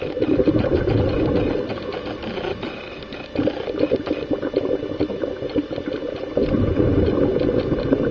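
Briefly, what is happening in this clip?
Scuba regulator breathing underwater.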